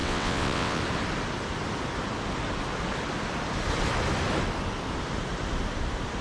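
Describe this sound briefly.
Sea waves breaking on a beach.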